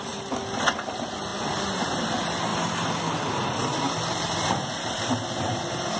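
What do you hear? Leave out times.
Geesink GPM III rear-loader compactor on a Mercedes-Benz Econic refuse truck running its hydraulic compaction cycle: a steady hum from the hydraulics with cracking and knocking as general waste is crushed.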